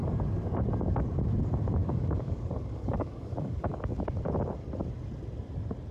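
Wind buffeting the microphone while riding along a rough dirt road, over a low steady rumble, with many irregular knocks and rattles from the bumps.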